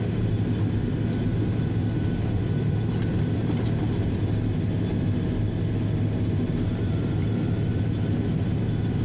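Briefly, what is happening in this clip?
John Deere 624J wheel loader's diesel engine running steadily under load, heard from inside the cab as a constant low drone with a faint steady whine above it.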